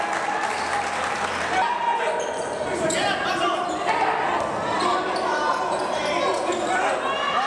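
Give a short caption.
Live basketball game sound in a sports hall: a ball bouncing on the court under players' and spectators' voices and calls, all echoing in the hall.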